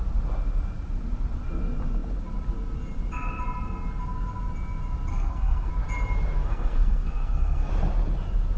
coat rack, ambient, xylophone-like sounds
Tallinn, Estonia, 20 April